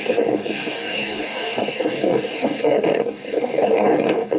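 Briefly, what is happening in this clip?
Cyclone-force wind blowing hard and buffeting the microphone in uneven gusts.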